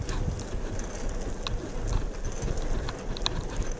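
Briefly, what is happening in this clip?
Bicycle rolling over a concrete lane: a steady low rumble from the tyres and wind on the microphone, with scattered small clicks and rattles.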